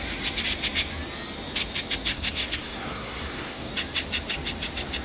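Podiatry micromotor spinning a sanding disc against a fungus-damaged toenail: a steady high whine, broken by groups of rapid scraping strokes each time the disc is pressed to the nail.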